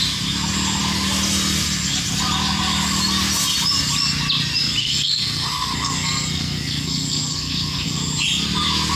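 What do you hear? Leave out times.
Birds calling and chirping in short, scattered bursts.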